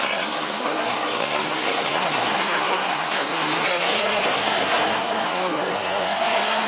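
Several motocross motorcycle engines revving together, a dense mix of overlapping engine notes rising and falling as the riders work the throttle.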